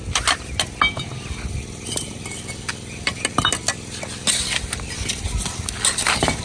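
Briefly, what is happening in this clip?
Bricklaying: a steel mason's trowel clinking and tapping against fired-clay bricks and a metal mortar bowl, with bricks knocked into place. The clinks and knocks come irregularly, some with a brief metallic ring.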